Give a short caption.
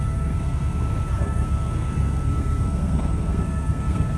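Helicopter cabin noise in flight: a steady rotor beat with a steady high whine over it.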